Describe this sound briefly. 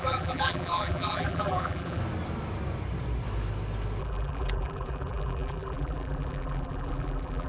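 Diesel engine of an excavator running steadily.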